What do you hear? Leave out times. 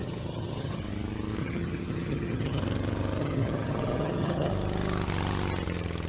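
Off-road Volkswagen Beetle race cars' engines running hard, a continuous engine drone whose pitch bends slowly up and down as the cars accelerate and ease off.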